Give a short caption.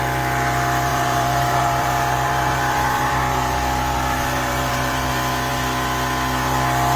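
40 hp outboard motor running steadily at speed, driving a small fiberglass boat, with the rush of water and wake beneath it.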